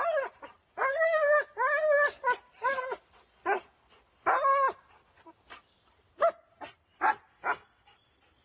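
A large black-and-tan shepherd-type dog barking excitedly at a tree branch it is grabbing, in a run of about ten barks, some short and some drawn out, which stop about eight seconds in.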